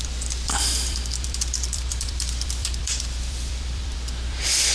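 Computer keyboard typing: a quick run of keystrokes lasting about two and a half seconds, then one louder click about three seconds in. A soft short hiss comes near the end, over a low steady hum.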